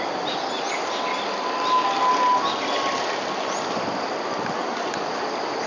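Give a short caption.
Outdoor ambience of a steady, high-pitched insect drone.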